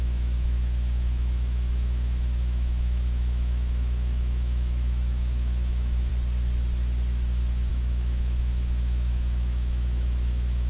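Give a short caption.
Steady electrical mains hum with its overtones, a faint hiss and a faint high whine that dips now and then. This is the recording's noise floor, with no programme sound yet.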